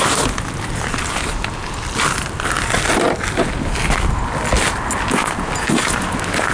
Content warning
Record of the walk and start of the car. On the recording you can hear footsteps on the rocky ground. Opening the car and then putting the key to the ignition and starting the car. Car sound is audible inside the car and may be hard to hear. I made the recording on the zoom H5 Handy recorder. the headphones used are Superlux. I used a SanDisk 32 GB card. Regards :)